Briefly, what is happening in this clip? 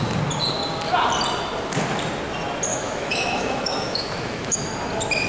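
Basketball game play on a hardwood court: the ball bouncing in repeated low thuds, sneakers squeaking in short high chirps all through, and players' voices calling out.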